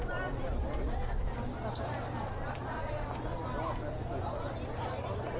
Trabalho Realizado para a disciplina de Sonorização I- Marina Mapurunga- UFRB
Liz Riscado
Brazil, 19 January, 06:26